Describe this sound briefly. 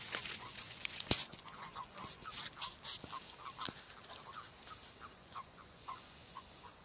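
Frogs calling in a run of short, quick croaks.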